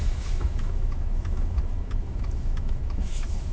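Steady low rumble of a car engine heard from inside the cabin, with the turn-signal indicator ticking evenly about twice a second. Passing traffic swishes by near the start and again near the end.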